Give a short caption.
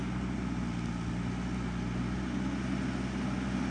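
JCB 3DX backhoe loader's diesel engine running steadily under load as its front bucket pushes soil and brush, growing gradually louder as the machine comes closer.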